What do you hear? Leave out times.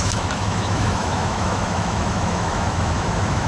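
Steady drone of road traffic over an even rushing noise.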